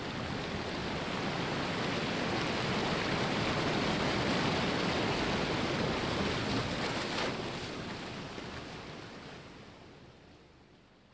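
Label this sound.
water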